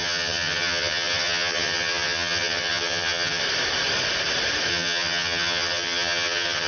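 Steady, loud hiss of steam escaping from a GWR Manor class 4-6-0 steam locomotive, No. 7822 Foxcote Manor, low down by its wheels.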